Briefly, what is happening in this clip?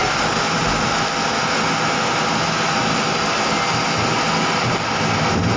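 Rear-loader garbage compactor truck running.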